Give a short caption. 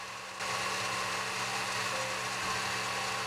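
Countertop electric blender running with its glass jar empty.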